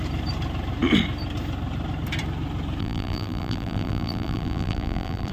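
Swaraj 744 tractor's three-cylinder diesel engine running steadily while it pulls a seed drill. A brief higher-pitched sound comes about a second in.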